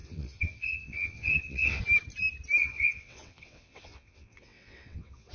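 Dogs nosing and brushing against a camera held low to the ground, giving rumbling, thumping handling noise. Over it, in the first half, comes a quick run of short high chirps, about three a second.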